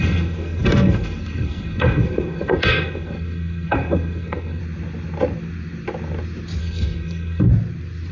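Tarot cards being handled on a table: a few separate knocks and taps with light rubbing in between, the loudest knock near the end, over a steady low hum.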